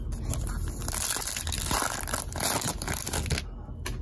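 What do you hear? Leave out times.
A foil trading-card pack being torn open.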